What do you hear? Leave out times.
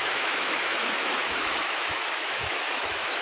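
Small sea waves breaking and washing over a shallow beach: a steady rushing of surf.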